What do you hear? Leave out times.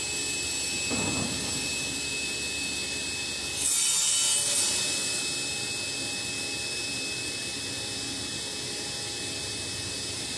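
Table saw running steadily.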